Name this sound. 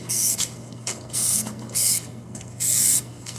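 spray paint can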